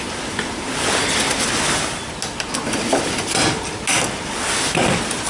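Bicycle chain being taken off by hand: metal links rattling and clinking, with several sharp clicks at irregular intervals in the second half.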